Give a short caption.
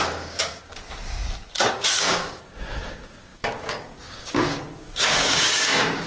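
Cordless driver running bolts into the sheet-metal side panel of a grill cabinet, in several short runs with clicks between them.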